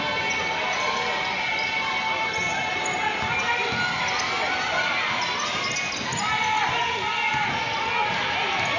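Indoor basketball game: a ball bouncing on a hardwood gym floor, sneakers squeaking in short squeals, and spectators and players talking and calling out, all echoing in a large gym.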